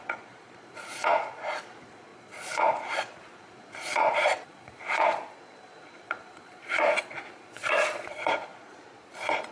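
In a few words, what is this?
knife chopping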